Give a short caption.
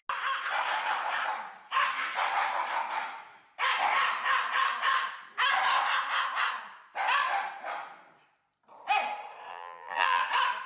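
Two Shiba Inu dogs howling together in a string of about ten short, loud cries.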